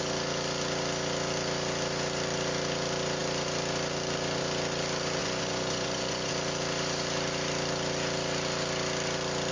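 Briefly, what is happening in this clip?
Pressure washer running steadily, its motor tone constant under a high hiss of water spray.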